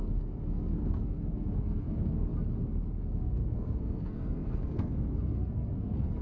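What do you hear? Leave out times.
Airbus A330neo's Rolls-Royce Trent 7000 engines at takeoff thrust, heard inside the cabin over the wing: a loud, steady rumble through the takeoff roll and on into the climb after liftoff.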